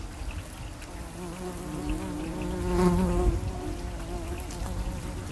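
Yellow jacket wasps buzzing in flight, a wavering wing hum that rises to its loudest about three seconds in, over a low rumble.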